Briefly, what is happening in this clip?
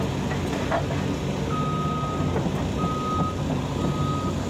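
A heavy diesel demolition machine running steadily.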